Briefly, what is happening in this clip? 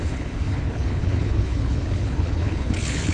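Mountain bike rolling across a wooden footbridge: the tyres make a steady low rumble over the planks.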